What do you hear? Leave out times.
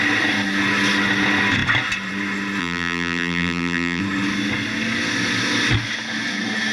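A 1600-class banger race car's engine running hard at fairly steady revs, heard from inside the stripped-out cabin, easing off briefly a couple of times.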